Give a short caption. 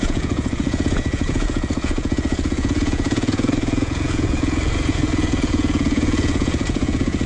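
Off-road motorcycle engine running steadily, its revs rising and falling a little.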